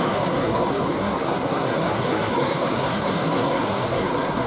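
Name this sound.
surf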